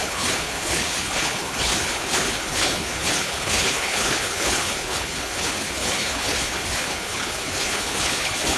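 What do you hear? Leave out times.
Chimpanzee striking the steel bars of its cage over and over at a steady rhythm, a repeated rattling clatter of the bars. It is a stereotyped repetitive behaviour of a captive chimp, taken as a sign of zoochosis.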